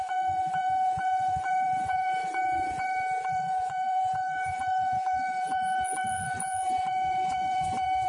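Railway level-crossing warning bell ringing, a steady tone struck about twice a second, over idling motorcycle engines. A KRL electric commuter train begins passing the crossing in the second half.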